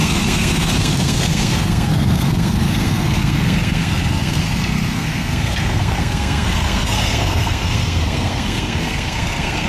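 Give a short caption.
Road traffic of motorcycles and small vehicles crossing a railway level crossing.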